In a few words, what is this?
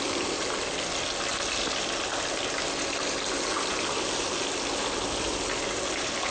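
frying oil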